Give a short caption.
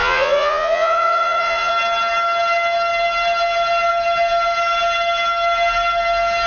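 Federal Signal Model 5 motor-driven fire siren sounding a short alert as a fire department call-out.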